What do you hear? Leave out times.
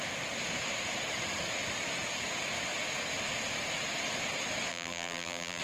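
Steady rush of water from a waterfall in full monsoon flow, pouring into a rocky pool and the fast stream below it.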